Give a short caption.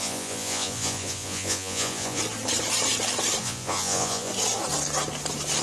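A metal spoon stirring and scraping ground spices frying in oil in a metal kadai, with a light sizzle of the oil.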